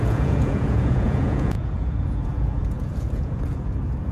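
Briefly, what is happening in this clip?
Steady low rumble and rushing noise of the Whoosh KCIC400AF high-speed electric train running at speed.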